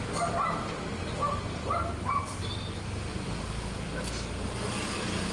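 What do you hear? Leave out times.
Steady low rumble of a vehicle engine.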